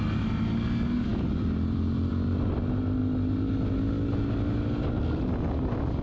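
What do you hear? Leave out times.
Motorcycle engine running as it is ridden slowly, its note rising and falling gently with the throttle.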